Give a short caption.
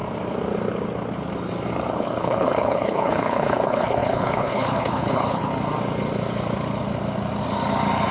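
Airbus H135 (EC135) twin-turbine helicopter approaching to land, its rotor and engine noise growing steadily louder as it comes closer and descends.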